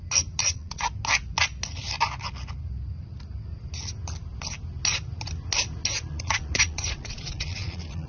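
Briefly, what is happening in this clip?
Metal spoon scraping and clinking against a ceramic bowl as a pounded mixture is spooned in. The scrapes come in two quick runs of many short strokes.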